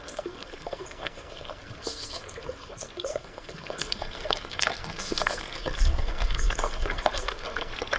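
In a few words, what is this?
pouring water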